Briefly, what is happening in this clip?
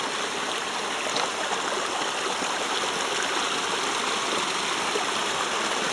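A river rushing steadily.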